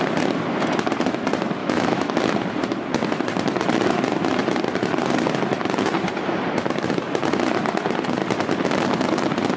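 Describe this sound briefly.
Fireworks display: a dense, unbroken barrage of bursting shells and crackling, loud and rapid-fire throughout.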